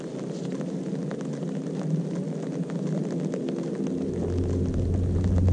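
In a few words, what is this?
rumble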